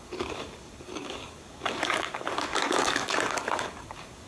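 Plastic chip bag crinkling as it is handled and turned over, a dense crackle for about two seconds starting about two seconds in.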